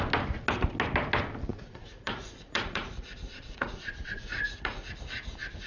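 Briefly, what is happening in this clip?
Chalk writing on a chalkboard: quick taps and scratching strokes as letters are formed, with short high squeaks now and then.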